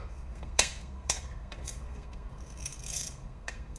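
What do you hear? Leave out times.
Pieces of an aluminium camping cookware set handled and knocked together: scattered light knocks and clinks as pots, bowls, a spoon and a bamboo spatula are picked up and set down.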